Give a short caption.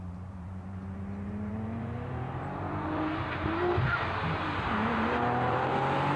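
2023 Nissan Z's twin-turbo 3.0-litre V6 through catless downpipes and a cat-back exhaust with an X-pipe, accelerating hard past in a series of flybys: the exhaust note climbs in pitch through each gear and drops back at each shift.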